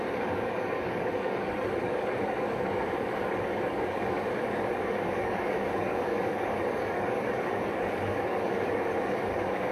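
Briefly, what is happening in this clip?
Soviet 1616 screw-cutting lathe running steadily under load, its tool cutting into a chuck backplate blank as the disc spins.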